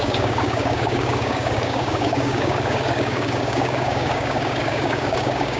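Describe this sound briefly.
Steady trickle and rush of running water in a small ditch, with a thin, steady high whine above it.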